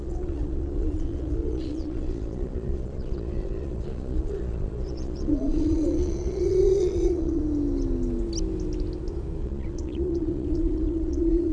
Unnamed Road, Louth, UK - grey seals soundscape ...
grey seals soundscape ... generally females and pups ... bird calls ... pied wagtail ... starling ... chaffinch ... pipit ... robin ... redshank ... crow ... skylark ... curlew ... all sorts of background noise ...
3 December 2019, ~10:00